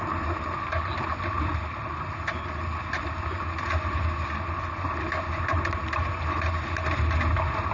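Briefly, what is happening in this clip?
Water rushing and splashing between the hulls of a small catamaran-type sailboat under way, with a steady low rumble of wind on the microphone and scattered sharp ticks.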